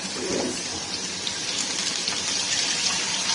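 Battered chicken pieces deep-frying in hot oil in a wok: a steady sizzling hiss with small crackles.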